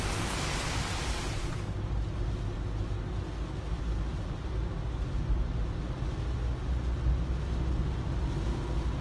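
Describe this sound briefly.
Heavy rain with thunder.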